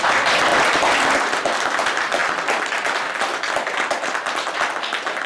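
Audience applauding: dense clapping that starts abruptly, is loudest for the first second and a half, then carries on a little softer.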